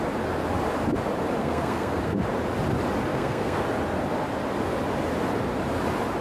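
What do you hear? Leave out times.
Steady wind blowing on the microphone over the wash of sea water from a moving ship.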